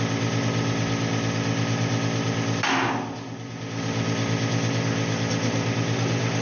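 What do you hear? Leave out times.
An engine running steadily with a rapid knocking pulse.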